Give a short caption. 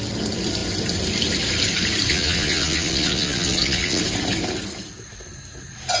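Kitchen tap water running into a steel bowl of crushed wheat and spilling over into a steel sink as the wheat is rinsed.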